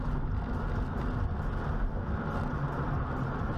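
Steady road and engine noise of a car cruising on a highway, heard from inside the cabin through a dashcam microphone.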